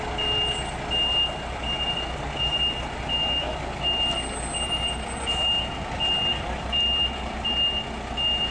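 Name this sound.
backup alarm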